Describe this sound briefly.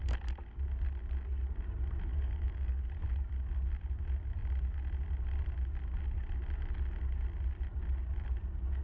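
Wind buffeting the microphone of a handlebar-mounted camera as a bicycle rolls fast over a gravel path, giving a steady heavy low rumble with tyre noise on the gravel.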